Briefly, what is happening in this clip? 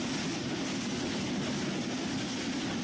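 Passenger coaches of a passing train rushing by on the adjacent track, heard from aboard a moving train.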